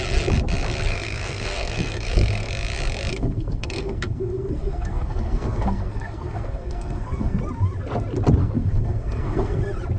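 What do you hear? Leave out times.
Water slapping and sloshing against the hull of a small fishing boat, with a low wind rumble and scattered small knocks and clicks.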